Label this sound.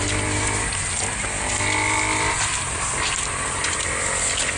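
livestock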